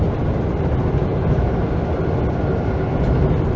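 Interior noise of a DB Class 442 (Bombardier Talent 2) electric multiple unit: a steady rumble from the running gear and traction equipment as the train runs.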